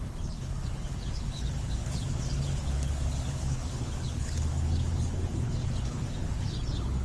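Tow truck's engine running, a steady low rumble that grows a little stronger about two and a half seconds in, with small birds chirping in short high notes over it.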